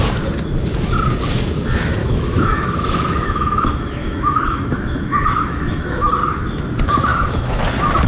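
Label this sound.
birds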